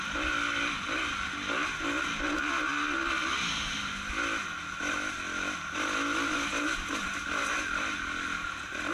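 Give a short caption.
2016 Honda CRF250R's single-cylinder four-stroke engine revving up and down repeatedly as the dirt bike is ridden along a rough trail, heard close up from a camera on the bike.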